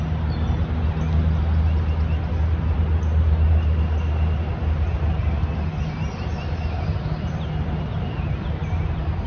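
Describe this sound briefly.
Woodland ambience: faint, scattered bird chirps over a steady low rumble.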